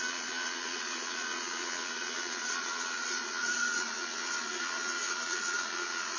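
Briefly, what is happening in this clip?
Spremy electric tomato strainer's motor running steadily with a constant whine while it presses cooked crabapples through its screen.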